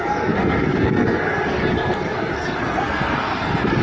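Low, steady rumble of a distant Airbus A340-300's four jet engines at takeoff power as it rolls down the runway, mixed with wind buffeting the microphone.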